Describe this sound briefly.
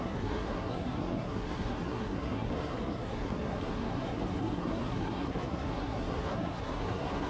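A car cruising steadily on a road, giving a constant low rumble of tyres and road noise that does not change throughout.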